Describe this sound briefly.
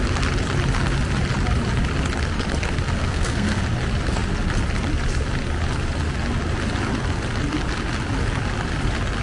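Steady rain falling.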